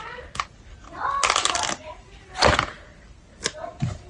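Paper sticker sheet rustling as a sticker is handled, then one sharp plastic snap from the talking button's clear cover, followed by a couple of light clicks.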